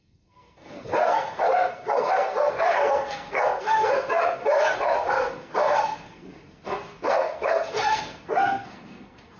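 Kennelled dogs barking excitedly, starting about half a second in with a quick run of barks about three a second, then spacing out, with a last loud bark near the end, the way dogs bark when they sense they are about to be let out.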